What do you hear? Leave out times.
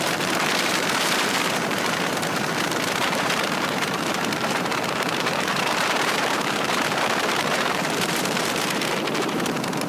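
Drifter open-cockpit ultralight in flight: a steady, loud engine drone mixed with wind rushing over the microphone.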